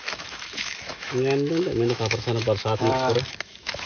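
A person talking over sharp crackles and rustles of dry leaves and twigs as a small kindling fire is being lit and tended.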